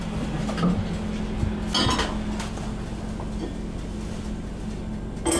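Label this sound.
cast-iron pot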